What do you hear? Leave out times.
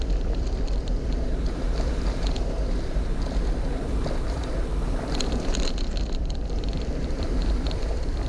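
Vehicle driving on a rough unpaved road: a steady low rumble of engine and tyres, with scattered light rattles and clicks.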